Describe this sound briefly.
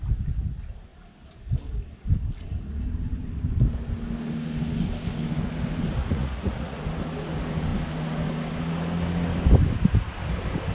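A motorboat's engine running as the boat passes along the river.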